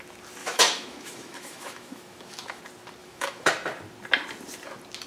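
Scattered clicks and knocks of metal and rubber steering-rack parts being handled and pushed together, the sharpest about a second in and a few more bunched past the middle, over a faint steady hum.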